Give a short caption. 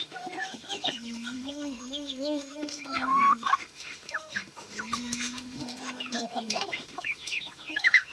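A flock of improved village chickens and Black Australorp hens clucking and calling over one another.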